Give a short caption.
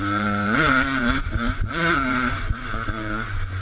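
KTM 125 SX single-cylinder two-stroke motocross engine under hard riding, its pitch rising and falling over and over as the throttle is worked through the gears.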